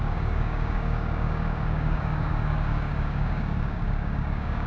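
KTM Duke 690 single-cylinder engine running steadily at an even engine speed, a low hum with no revving.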